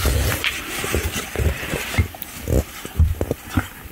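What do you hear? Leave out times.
English Bulldog puppy chewing and rooting at its rope and plush toys on a puppy pad: faint rustling and soft, irregular knocks, mixed with the puppy's own breathing and mouth noises.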